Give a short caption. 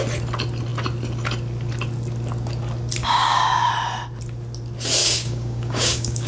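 Close-up eating sounds: cheese Buldak ramen noodles slurped off chopsticks.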